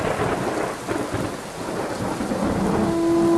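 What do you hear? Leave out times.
A sustained low drone note from the score fades away.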